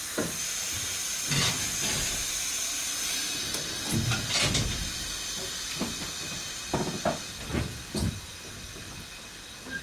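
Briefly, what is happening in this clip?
Steam hissing as steam is let into a steam yacht's multi-cylinder reciprocating steam engine, with a few light clicks.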